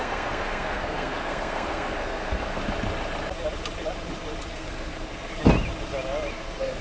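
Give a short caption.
Cars passing on a rural road.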